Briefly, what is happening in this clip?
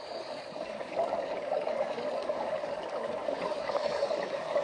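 Underwater ambience picked up by a diver's camera on a reef.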